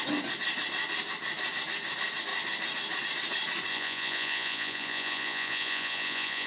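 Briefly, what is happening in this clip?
Hand file rasping back and forth along the edge of a 4 mm aluminium plate in quick, even strokes, with a couple of short breaks.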